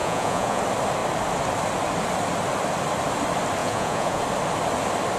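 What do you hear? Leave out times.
River water running steadily over shallows, an even rushing noise.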